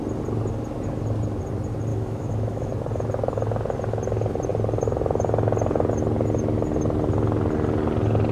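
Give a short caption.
Aérospatiale AS350B Écureuil helicopter approaching to land, its rotor and turbine drone growing steadily louder as it comes closer.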